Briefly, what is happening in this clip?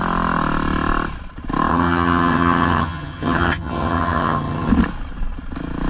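Off-road dirt bike engine ridden on a rocky trail, revving up and falling back again and again as the throttle is opened and closed, with occasional sharp knocks and clatter.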